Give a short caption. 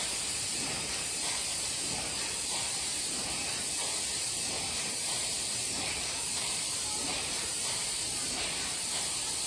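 Packsoul rotary sticker labeling machine running on a factory floor: a steady, loud hiss with a faint regular pulsing as the machine cycles.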